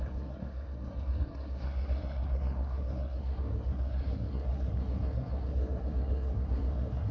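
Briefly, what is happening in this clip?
Diesel locomotive engine running under load as it pulls a passenger train slowly forward, with a steady low throbbing beat, getting gradually louder as it draws near.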